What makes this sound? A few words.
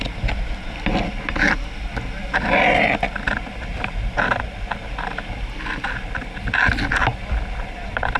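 water splash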